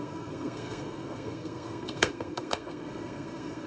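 Steady hum of a ventilation fan, with a few light clicks over it, the sharpest just past two seconds in.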